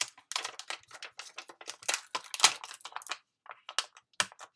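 Clear plastic stamp sheets being handled and sorted, with a quick irregular run of crinkly crackles and clicks.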